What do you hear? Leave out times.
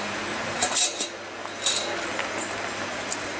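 Galvanized steel sheep-hurdle panels clinking and rattling as they are lifted, carried and hooked together.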